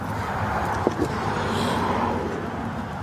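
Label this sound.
car door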